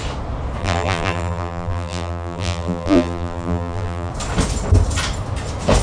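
Heavy metal vending machine being walked and pushed across a concrete floor: scattered knocks, scrapes and clunks of the cabinet and its feet, the loudest near the end.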